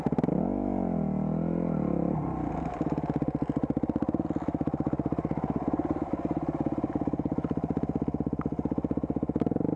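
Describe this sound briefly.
Enduro motorcycle engine revving up and down as it is ridden over rough ground.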